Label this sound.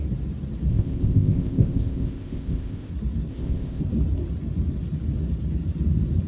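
thunder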